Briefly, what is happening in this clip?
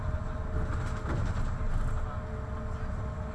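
A MAN NL263 city bus driving along, heard from inside near the front: a steady low rumble of engine and road noise.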